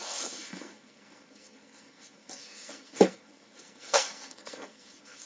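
Cardboard box being handled by hand, the card scraping and rustling as it is slid and turned over, with a sharp knock about three seconds in and a softer one a second later.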